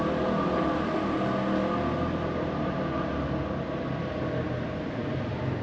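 A motor vehicle's engine running steadily in street traffic, slowly growing quieter.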